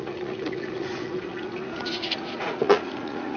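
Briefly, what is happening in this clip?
Biocube 29 reef aquarium running: a steady hum from its circulation pump with water trickling through the filtration. A few brief knocks.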